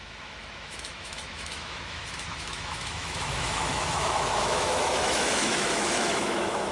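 Diesel locomotive approaching and passing close by, its engine rumble growing steadily louder as it nears, with wheels clattering on the rails. It is loudest from about three and a half seconds in.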